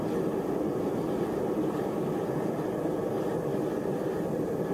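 Homemade propane-fired furnace running, its torch burning propane with air blown in by a hair dryer: a steady rushing noise that does not change.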